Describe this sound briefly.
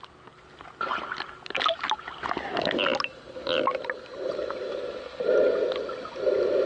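Underwater sound picked up by an action camera in its waterproof housing.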